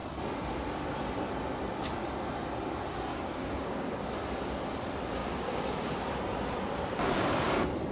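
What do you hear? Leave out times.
Gas hand torches blowing a steady, loud rushing noise as their flames heat the hot glass of a sculpture.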